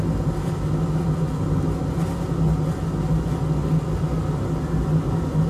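A steady low machine hum over a faint rumble.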